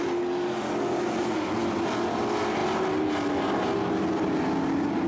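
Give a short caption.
Dirt-track pro trucks' engines running as they lap the oval.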